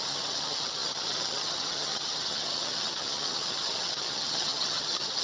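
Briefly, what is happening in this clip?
Steady static hiss from a shortwave-style SDR receiver in upper-sideband mode, tuned to the 70 cm amateur band while tracking a satellite, with no clear signal copied.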